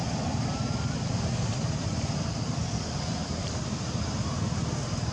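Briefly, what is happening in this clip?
Steady low outdoor rumble with no separate events, the kind left by wind on the microphone or distant traffic.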